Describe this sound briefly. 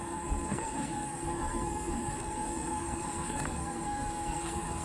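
Steady low rumble of vehicle traffic with a faint steady whine.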